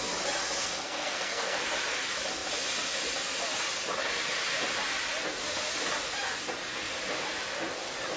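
A 1915 Baldwin 0-6-2T narrow-gauge steam tank locomotive moves slowly past, hissing steam loudly. The hiss swells and eases in surges a second or two long, then fades a little near the end as the engine pulls away.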